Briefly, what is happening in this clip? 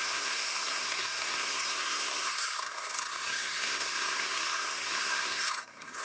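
Pressure washer jet spraying a boat hull.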